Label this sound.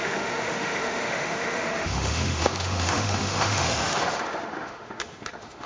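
tractor engine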